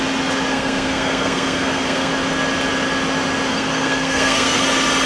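The subspindle of a 1999 Daewoo Puma 200LMSA CNC turning center spinning with a steady mechanical hum and a steady low tone. About four seconds in, a higher hiss joins as it is brought up from 500 RPM toward 1,500 RPM.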